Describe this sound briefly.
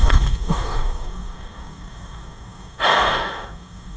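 A golf wedge striking the ball on a short pitch shot.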